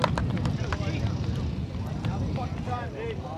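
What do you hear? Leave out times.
Open-air field ambience: a steady low wind rumble, faint distant voices of players calling out, and scattered sharp clicks.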